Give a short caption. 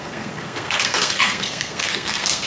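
Udon broth simmering and bubbling in a thin aluminium pan on a gas burner.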